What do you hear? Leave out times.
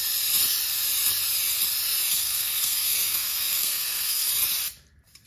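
Aerosol can of brake cleaner spraying into a brake drum.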